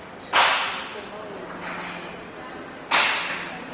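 Two loud, sharp cracks or slams, one about half a second in and one near the end, each ringing on briefly in an echoing room.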